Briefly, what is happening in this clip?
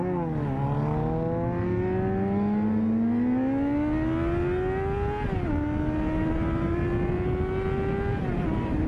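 Yamaha FZ6N's inline-four engine from the rider's seat, cruising at steady revs.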